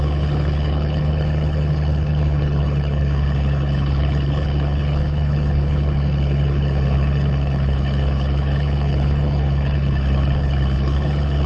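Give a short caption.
Fendt Vario 920 tractor's straight-piped diesel engine running steadily under load, with a turbocharger whistle over the exhaust note.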